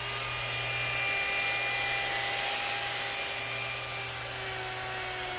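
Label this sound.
polisher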